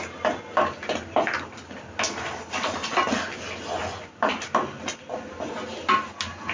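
Wooden spatula scraping and knocking against a metal kadai while stirring a thick spice paste as it fries, in irregular strokes.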